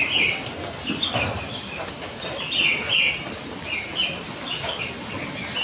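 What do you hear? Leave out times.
Many short bird chirps and calls scattered throughout, over a steady high insect drone.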